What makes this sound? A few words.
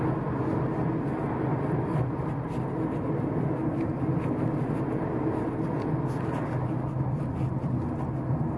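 car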